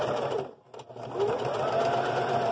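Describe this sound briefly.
Singer electric sewing machine stitching, motor humming with a steady whine.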